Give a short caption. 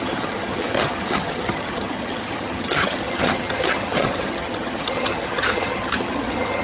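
Handling noise of fingers rubbing and plucking at a black suede Adidas Yeezy 750 Boost's laces and upper.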